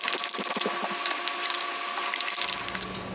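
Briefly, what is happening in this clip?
Metal spoon scraping yogurt out of a small plastic yogurt cup.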